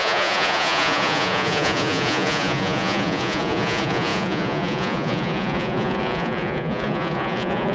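Mitsubishi F-2 fighter jets flying past with a loud, steady jet-engine roar from their single F110 turbofans. The hissing top of the sound thins out over the second half as the jets draw away.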